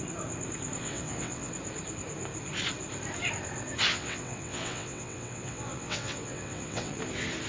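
A cricket chirping in a steady, high, rapidly pulsing trill. A few short bursts of noise break in over it, the loudest about three and a half seconds in.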